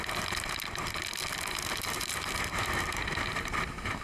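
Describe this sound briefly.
Storm noise heard from behind a tanker's bridge window in heavy seas: a steady rushing of wind and sea with many sharp ticks and knocks as spray and rain strike the glass, swelling and easing as the ship pitches.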